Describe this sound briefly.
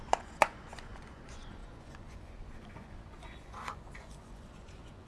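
Scattered clicks, taps and light rustling from a 35 mm film cartridge and its film leader being handled and fitted into a Canon EOS 500N's open plastic camera body.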